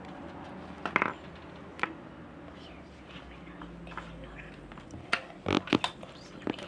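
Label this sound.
whisper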